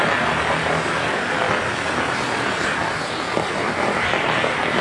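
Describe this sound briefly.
Heavy rain falling steadily on a paved road, an even, loud hiss.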